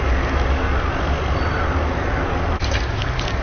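Steady low background rumble with a soft, even hiss, with a single brief click about two and a half seconds in.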